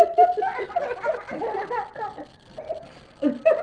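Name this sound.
laughter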